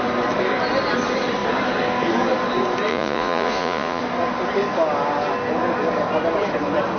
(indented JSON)
{
  "title": "SM Novella railway station, Firenze, Italy - off the train",
  "date": "2012-10-30 08:40:00",
  "description": "traing arriving at the station, jumping off and walking though the crowded station till the exit.",
  "latitude": "43.78",
  "longitude": "11.25",
  "altitude": "51",
  "timezone": "Europe/Rome"
}